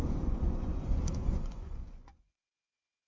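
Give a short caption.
Road noise inside a moving car: a steady low rumble of tyres and wind.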